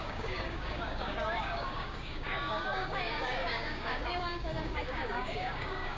Zhongzheng Rd., Hengshan Township - walking in the Street
Shopping Street, tourist, Many students
Hsinchu County, Taiwan, 17 January 2017